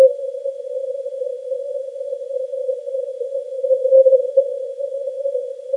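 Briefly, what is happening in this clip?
Morse code on the 80 m amateur band heard through a Yaesu FTdx10 receiver's narrow CW filter: a single keyed tone of about 550 Hz, coming and going over band hiss confined to the same narrow pitch.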